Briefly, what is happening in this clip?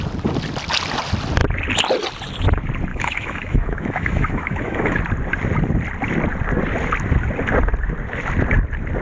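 Wind buffeting the microphone over choppy water splashing and slapping against the bow of an Epic V8 surfski as it is paddled through waves.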